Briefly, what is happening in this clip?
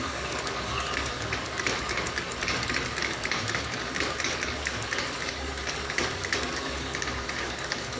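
Workshop sounds over a steady low hum.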